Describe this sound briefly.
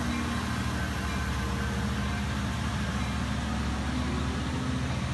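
Long Island Rail Road diesel train rolling slowly past a platform: a steady low engine drone under the rumble of bilevel coaches moving by, with a thin high whine above it.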